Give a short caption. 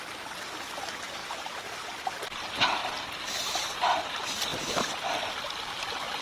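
Shallow stream running and trickling over rocks in a steady wash.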